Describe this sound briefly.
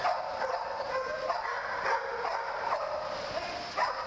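A group of small dogs barking and yipping without a break, their calls overlapping one another.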